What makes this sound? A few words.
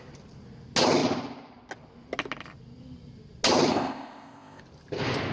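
pistol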